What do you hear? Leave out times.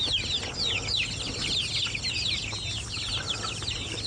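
A flock of young chickens peeping continuously, many short, high, falling cheeps overlapping one another.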